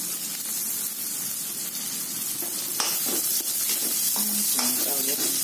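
Chopped ginger, garlic and shallots sizzling steadily in hot oil in a wok whose nonstick coating has worn off, with a steel spatula scraping and stirring them a few times from about two and a half seconds in.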